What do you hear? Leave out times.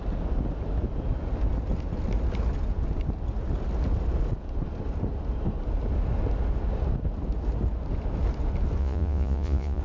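Steady, loud wind rumble buffeting the microphone of a camera on a moving Suzuki SJ413, with the vehicle's road noise underneath.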